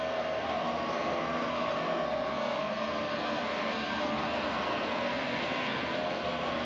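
Rally pickup truck's engine running steadily as the truck drives over the podium ramp.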